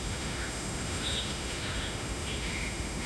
Soundscapes > Nature
20250418 21h00-00h00 - Gergueil forest chemin de boeuf
Subject : One of a few recordings from 10h37 on Friday 2025 04 18, to 03h00 the Saturday. Date YMD : 2025 04 18 Location : Gergueil France. "Chemin de boeuf". GPS = 47.23807497866109, 4.801344050359528 ish. Hardware : Zoom H2n MS mode (decoded in post) Added wind-cover. Weather : Half cloudy, little to no wind until late evening where a small breeze picked up. Processing : Trimmed and Normalized in Audacity.
Zoom-H2N, Cote-dor, France, Forest, forret, field-recording, 2025, nature, Rural, ambiance, birds, H2N, MS, country-side, ambience, Bourgogne-Franche-Comte, windless, Gergueil, spring, 21410, April, Mid-side